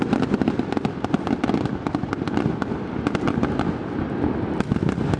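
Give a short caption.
Fireworks display: dense, rapid crackling and popping of bursting shells over a steady low rush of noise.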